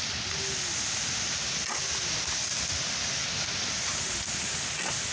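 Metal shovel blade digging into soil and throwing the earth onto a mound, with two sharp scrapes about three seconds apart.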